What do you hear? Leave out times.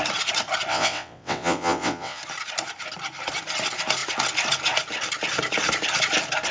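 Wire whisk beating thick, chilled pastry cream in a saucepan to loosen it: fast, continuous scraping and clicking of the wires against the pan.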